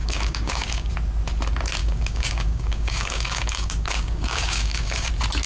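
Thin clear plastic bag crinkling in quick, irregular crackles as hands pull it open and handle the small charm inside.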